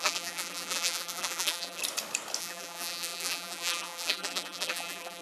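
A domestic cat licking a lickable treat squeezed from a tube held to its mouth: faint, quick, irregular wet clicks of its tongue.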